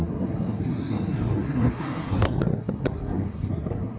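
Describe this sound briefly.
Twin electric motors and propellers of a radio-controlled F7F-3 Tigercat model on landing approach and rollout, over a rough, noisy rumble.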